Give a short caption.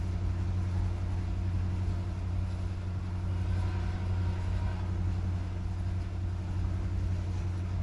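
Steady low drone of a diesel freight locomotive running at speed, heard inside its cab, with a few sharp clicks.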